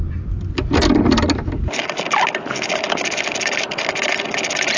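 Hand ratchet wrench clicking in quick runs as it works the nut on a car battery's negative terminal clamp. A steady low hum stops about two seconds in, and after that the clicking is denser and faster.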